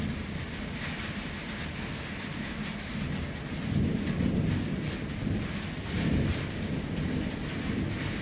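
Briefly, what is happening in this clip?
Heavy rain falling steadily during a thunderstorm, with thunder.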